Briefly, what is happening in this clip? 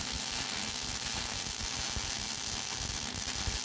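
MIG welder arc crackling steadily as weld beads are laid on a snowblower's hex shaft to build up material.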